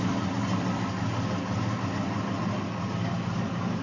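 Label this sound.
truck engine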